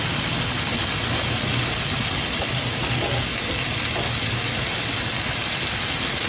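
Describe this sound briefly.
Sliced bitter melon and onion sizzling as they stir-fry in a frying pan, a steady frying hiss with a low hum underneath.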